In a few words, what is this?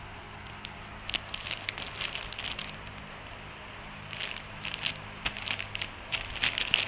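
plastic wrapper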